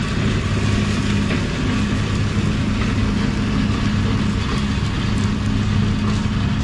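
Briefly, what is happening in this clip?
Tractor engine running at steady revs with a boom-arm mower, a steady drone that grows louder.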